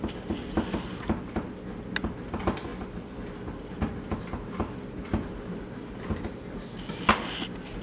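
Kitchen knife cutting green bell peppers on a plastic cutting board: a run of knife taps on the board, about four a second at first, then sparser. One louder knock comes near the end as the knife is set down on the counter.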